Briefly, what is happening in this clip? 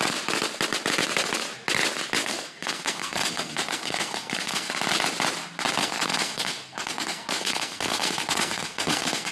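Firecrackers going off at ground level in a long, rapid string of sharp pops and crackles.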